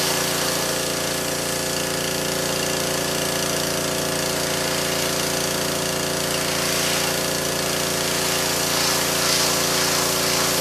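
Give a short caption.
Pressure washer running steadily: a constant machine hum under the hiss of the water jet spraying a carpet.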